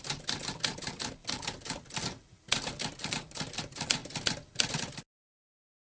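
Typewriter keys clacking in a rapid run of strokes, with a brief pause about halfway through, stopping abruptly about five seconds in.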